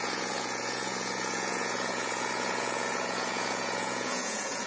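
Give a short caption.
Tractor diesel engine running steadily, an even drone with no change in pitch.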